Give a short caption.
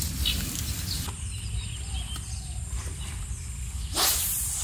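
Steady low wind rumble on the microphone in an open wetland.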